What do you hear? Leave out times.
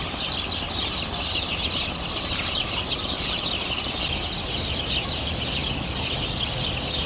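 Wetland ambience: a dense, steady chorus of high-pitched chirping over a low rumble.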